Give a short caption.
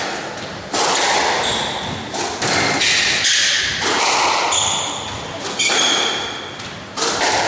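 Squash rally.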